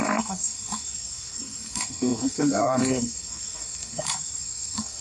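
Steady high-pitched chorus of insects singing, with a few sharp clicks.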